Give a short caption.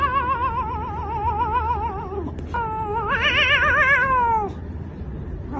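Tabby cat yowling: three long calls with a fast-wavering pitch.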